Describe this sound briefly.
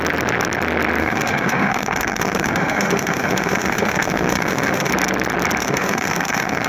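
Racing kart engines running hard at speed, heard from an onboard camera on a kart in the pack.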